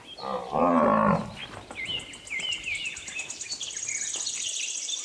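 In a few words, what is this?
buffalo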